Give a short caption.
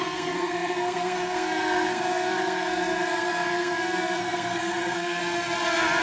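DJI Mavic Mini drone's four propellers whining steadily in flight: a steady, many-toned hum that grows slightly louder.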